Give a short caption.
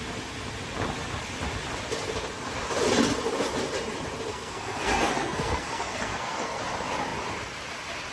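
Shatabdi Express coaches running at about 150 km/h: rushing wind and rail noise at an open coach door.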